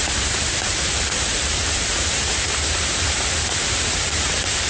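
Heavy rain falling steadily on a tarp and a wooden deck: an even hiss with scattered sharp drips tapping here and there.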